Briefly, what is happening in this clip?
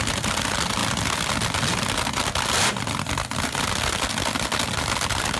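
Dragster engine running loud through open exhaust headers at a fire-up.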